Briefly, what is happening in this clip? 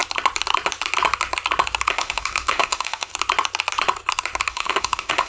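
Continuous typing on a KBD75v2 aluminium-case mechanical keyboard with lubed Fekker Panda tactile switches (Holy Panda clones) and PBT keycaps: rapid keystroke clacks with a few brief pauses.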